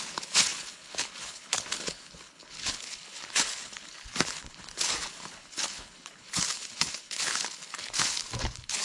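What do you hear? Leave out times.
Footsteps crunching through dry fallen leaves on a forest floor at a steady walking pace.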